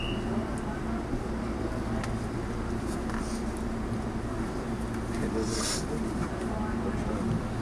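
Steady low hum of a halted electric train's onboard equipment, heard from inside the front car, with a brief hiss right at the start and another about six seconds in.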